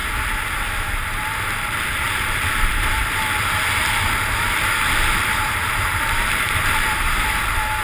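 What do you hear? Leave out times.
Downhill skiing on groomed snow.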